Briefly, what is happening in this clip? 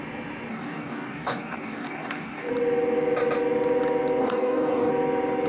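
Locomotive air horn sounding a steady multi-note chord.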